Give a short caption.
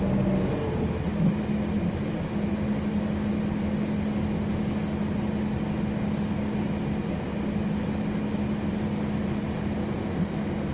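Cabin sound aboard a 2011 NABI 40-SFW transit bus: mostly noise from its ZF Ecolife six-speed automatic transmission, a steady drone with a single held tone, over a barely audible Cummins ISL9 diesel engine.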